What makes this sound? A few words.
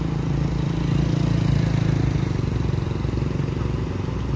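truck engine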